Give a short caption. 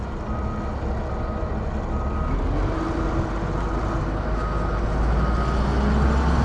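Rough-terrain crane's diesel engine revving up and down several times as the boom swings, with a steady series of short warning beeps at one pitch.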